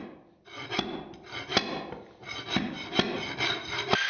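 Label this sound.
tractor engine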